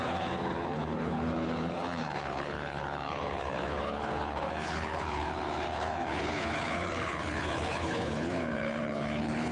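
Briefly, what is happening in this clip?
Several 500-class kart cross buggies racing round a dirt track, their engines revving up and down and overlapping as they accelerate, back off and change gear.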